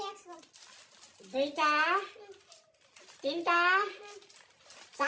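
Speech only: a high-pitched voice calls out the same drawn-out, rising exclamation four times, about every two seconds.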